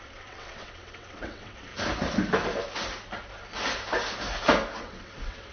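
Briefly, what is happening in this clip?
Cream heating in a frying pan of pear cooked in butter, with a faint sizzle, and about seven sharp knocks and clinks of kitchen utensils spread across it.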